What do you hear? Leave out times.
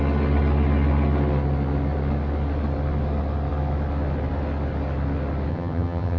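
Vittorazi Atom 80 single-cylinder two-stroke paramotor engine and propeller running steadily in flight, a constant droning hum.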